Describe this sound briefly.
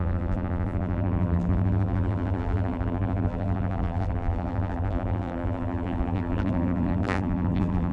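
Steady low mechanical drone with several held hum tones, as of a motor running, over an outdoor rumble.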